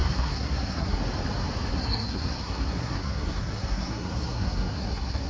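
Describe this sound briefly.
Road traffic on a city street.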